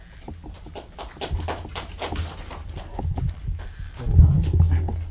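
A run of irregular sharp clicks and knocks, several a second, with low thumps that build to their loudest about four and a half seconds in.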